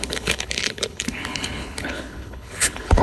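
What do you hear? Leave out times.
Thin clear plastic bags crinkling and rustling in the hands as a small zip-top bag is pinched open, in irregular little crackles.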